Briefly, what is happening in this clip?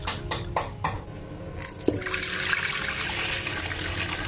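Hands swishing rice in water in an aluminium pot, a run of separate splashes.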